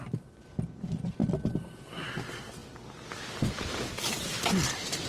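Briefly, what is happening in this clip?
Handling noise inside a hard-shell rooftop tent.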